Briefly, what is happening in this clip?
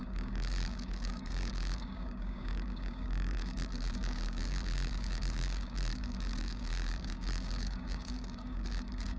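Bicycle riding noise: a loud, steady low rumble with constant rattling and clatter from the moving bike.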